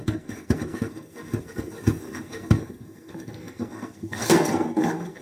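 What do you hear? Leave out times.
Dishes being washed by hand in a kitchen sink: a run of small knocks and scraping as greasy dishes are scrubbed and handled.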